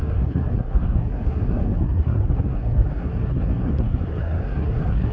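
Strong wind buffeting the microphone, a loud, low, unsteady rush, with ocean surf breaking beneath it.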